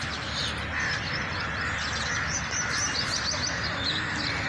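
Birds calling in the trees: a dense run of short, high chirps with a few lower calls among them, over a low steady rumble.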